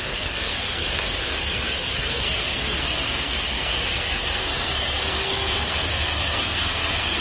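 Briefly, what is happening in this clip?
Outdoor ornamental fountain splashing: a steady rushing hiss of falling water with a low rumble underneath.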